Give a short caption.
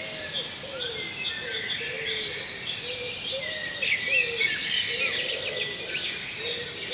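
Dawn chorus of many songbirds singing over one another, with quick chirps and trills and a high note repeated steadily through most of it. Lower wavering calls run underneath.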